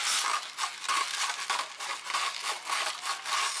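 Hand-twisted pepper mill grinding peppercorns: a quick, even run of crunching grinds, about three a second.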